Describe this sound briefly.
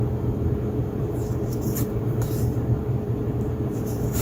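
Board-game cards being slid off a hand-held stack one at a time, making several short, soft papery swishes at irregular intervals over a steady low room hum.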